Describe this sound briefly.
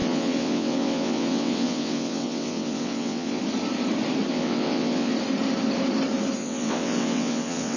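Hydraulic excavator's diesel engine running steadily close by, a continuous drone with a constant hum, with a few short knocks along the way.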